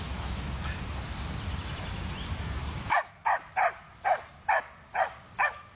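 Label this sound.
dog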